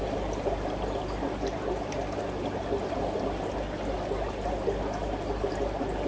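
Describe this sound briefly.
Aquarium water circulating: a steady trickling, pouring sound of flowing water, with a low steady hum underneath.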